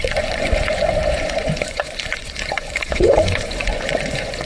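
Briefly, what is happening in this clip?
Underwater water noise heard through a submerged camera: muffled sloshing and rushing water, with scattered sharp clicks and a few low thumps.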